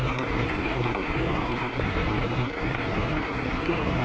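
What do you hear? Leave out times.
Syma X5C quadcopter's motors and propellers running in flight, a dense steady buzz with a few steady whining tones, picked up by its own onboard camera.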